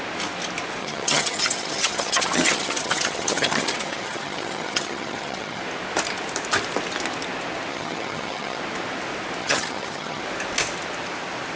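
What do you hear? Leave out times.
Ice axes being swung into and pulled out of an icefall: scattered sharp knocks of the picks biting into the ice.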